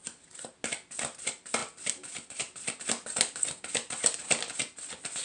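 A deck of oracle cards being shuffled by hand. From about half a second in there is a quick, irregular run of soft card clicks and flicks.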